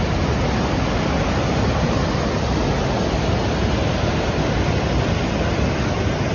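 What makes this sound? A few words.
river rapids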